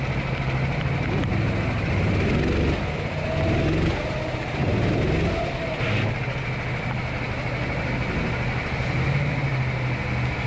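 Honda GX270 single-cylinder four-stroke engine of a Sodi SR4 kart running at low revs, with a few short throttle surges about two and a half to five and a half seconds in, then running steadily.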